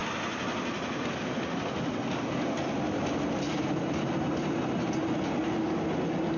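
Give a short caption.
London Underground 1962 Stock rail adhesion train running past at a platform: a steady, loud rumble of wheels on rail with a constant low hum.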